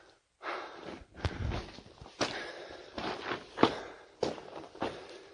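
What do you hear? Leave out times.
A person breathing heavily, winded from climbing over rocks, with footsteps scraping and crunching on rock and snow throughout.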